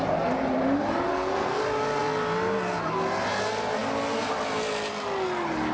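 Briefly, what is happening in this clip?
Drift cars sliding through corners, engines revving up and down over and over with tyre squeal and skidding.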